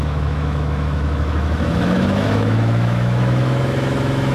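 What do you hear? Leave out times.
An engine running steadily at low speed.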